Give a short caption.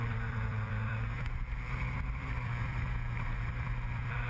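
A vehicle's engine runs at one steady speed.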